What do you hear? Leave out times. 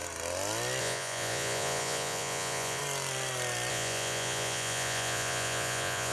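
Two-stroke petrol earth auger running as it bores a hole in soil.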